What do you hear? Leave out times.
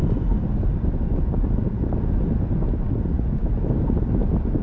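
Steady low road and wind rumble inside a car.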